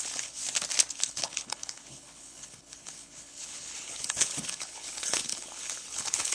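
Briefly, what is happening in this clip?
A dog tearing and chewing at a newspaper in its red plastic wrapper.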